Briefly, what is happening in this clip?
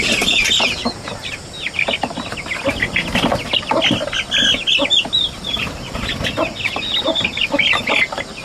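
Young chickens in a bamboo coop: rapid high peeping throughout.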